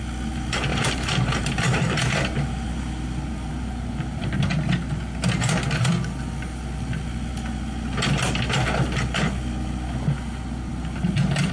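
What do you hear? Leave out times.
Komatsu PC78US mini excavator's diesel engine running steadily.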